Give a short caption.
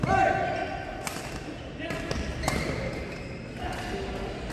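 Badminton rallies in a large, echoing sports hall: irregular sharp racket strikes on the shuttlecock, squeaking shoes on the court floor, and players' voices across the hall.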